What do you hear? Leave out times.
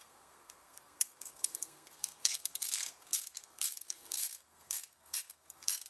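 Hand tools on a 2001 KTM 125 SX's aluminium carburettor: many quick, irregular metallic clicks and ticks of a screwdriver and small steel screws and fittings as the parts are worked off.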